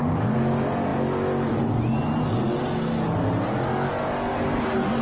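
Monster truck engines revving hard and loud, their pitch rising and falling over and over with the throttle, more than one engine at times.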